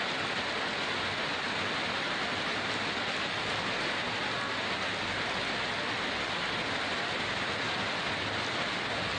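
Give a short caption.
Heavy rain falling steadily on leaves and ground.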